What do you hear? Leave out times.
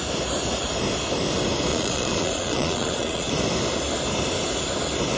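Oxy-fuel brazing torch burning steadily, an even rushing roar from the flame as it heats a 3/8-inch copper refrigerant line to cherry red for brazing.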